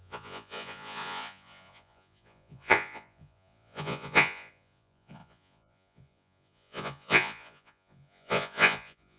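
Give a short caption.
Chef's knife slicing through an onion on a wooden cutting board.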